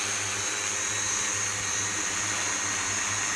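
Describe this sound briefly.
Multirotor agricultural spray drone, running on newly replaced motors and ESCs, hovering low and landing. Its rotors make a loud, steady drone with several humming tones.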